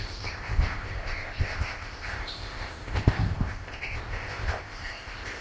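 Railway wagons rolling over track: a steady low rumble with irregular knocks and clanks of wheels over rail joints, the loudest knock about three seconds in.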